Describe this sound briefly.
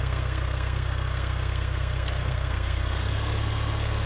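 John Deere 410B backhoe's diesel engine running steadily while the boom and jaw bucket are worked. Its note shifts a few times as the hydraulics take load.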